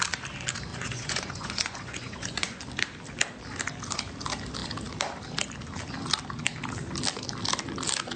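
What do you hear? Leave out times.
A chocolate Labrador chewing and crunching raw meat and bone.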